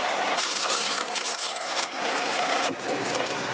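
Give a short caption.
Oak round being forced through the box wedge of a commercial log splitter, the wood cracking and splintering over the splitter's steady running noise.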